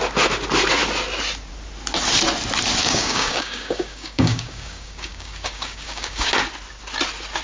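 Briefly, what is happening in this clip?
Cardboard box lifted off and polystyrene foam packing blocks handled: rustling and scraping of cardboard and foam.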